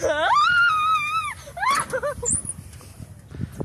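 A girl screams while going down a playground slide: one long cry that rises in pitch and is held for about a second, then shorter wavering cries.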